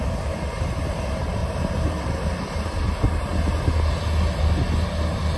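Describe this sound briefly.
Diesel engines of crawler bulldozers, a Komatsu D85E among them, running steadily under load as they push soil.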